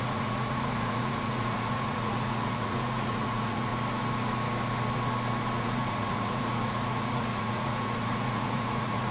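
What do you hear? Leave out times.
Lampworking bench torch burning steadily: an even hiss over a low hum, with a thin steady whine.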